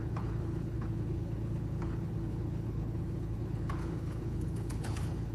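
Scattered computer keyboard clicks over a steady room hum, several coming close together a little after the middle and near the end.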